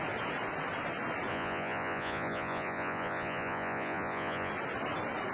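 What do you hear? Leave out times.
Flash-flood water rushing in a muddy torrent down a street: a steady, loud rushing noise.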